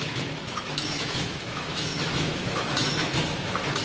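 Auger filling and sachet packaging machine running, with a steady hum and a clattering cycle about once a second as it fills and seals each packet.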